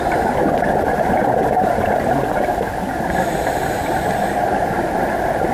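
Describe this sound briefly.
Underwater sound picked up through a dive camera's housing: a steady low wash of water noise.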